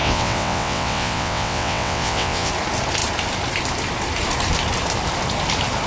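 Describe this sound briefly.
Rain falling steadily.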